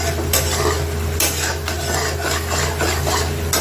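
A spatula stirring and scraping a thick masala paste as it fries in a metal kadai, with a soft sizzle and a few sharp knocks of the spatula against the pan. The paste is being roasted (bhuna) in butter and oil.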